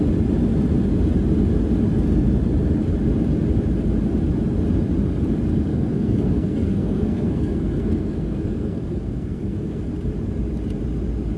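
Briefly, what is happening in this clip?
Cabin noise of a Boeing 737-700 slowing after touchdown: the steady rumble of its CFM56-7B engines and the wheels on the runway, easing off as the jet decelerates.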